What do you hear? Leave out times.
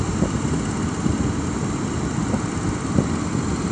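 EP07 electric locomotive with its train of passenger coaches.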